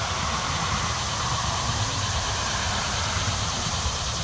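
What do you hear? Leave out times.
A steady mechanical drone, like a motor or engine running, with a low rumble and a faint wavering higher hum.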